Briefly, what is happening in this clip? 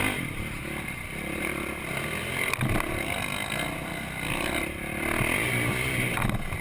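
Motocross bike engine heard from a camera mounted on the bike, revving up and down as the rider works the throttle around the track.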